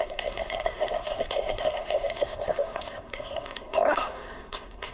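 A fork stirring and mashing a soft egg-yolk and mayonnaise filling in a glass bowl: a rhythmic wet scraping with light clicks of the fork tines against the glass. About four seconds in there is a brief louder sound.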